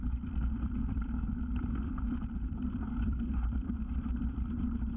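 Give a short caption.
Mountain bike setting off.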